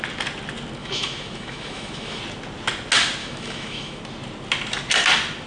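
Hard plastic toy blaster parts being handled, with small clicks and knocks and a short sharp scrape about three seconds in, then a few more near the end.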